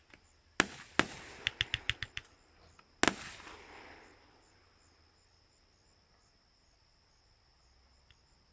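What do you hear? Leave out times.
Fireworks display: a rapid run of bangs and crackling bursts from aerial shells, with a couple of falling whistles.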